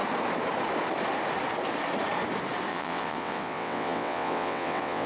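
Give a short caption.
A Class 165 Turbo diesel multiple unit passing close by on curved track, its wheels clicking over rail joints.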